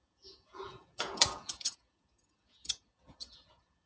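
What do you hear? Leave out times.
Large scissors snipping through a doubled strip of flat white elastic.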